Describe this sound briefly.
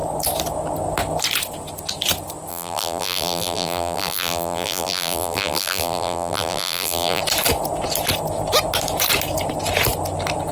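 Glossy slime being pushed and peeled out of a silicone mold by fingers, making many irregular sticky clicks and small pops.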